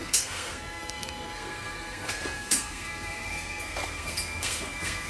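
Electric hair clippers humming steadily, with a few short sharp clicks.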